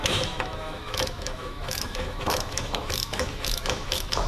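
Socket ratchet clicking in quick, uneven strokes as it turns the fork cap down into a motorcycle fork tube.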